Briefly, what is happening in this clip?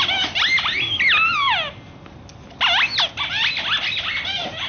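A squeaky dog toy squeaking over and over in quick runs of short, high squeals as a dog chews it.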